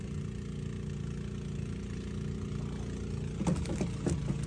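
Fuel-burning engine-driven water pumps running steadily while draining a large tidal pit. A few brief knocks near the end.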